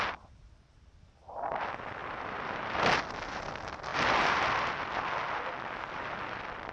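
Rushing wind buffeting the microphone of a camera carried by a paraglider pilot in flight. It comes in gusts: one loud rush at the start, then a longer swell with a brief sharper blast about two and a half seconds in.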